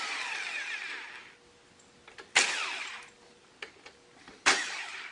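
Impact wrench on a long extension, fired in short bursts to loosen a tight bolt, each burst dying away in a falling whine. One tails off at the start, two more come about two seconds apart, and another starts right at the end.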